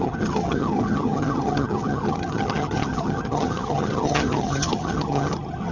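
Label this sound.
police siren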